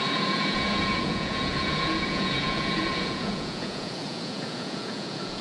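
Steady industrial machinery running, a continuous mechanical noise with a steady high whine over a low hum. It eases off slightly about two-thirds of the way through.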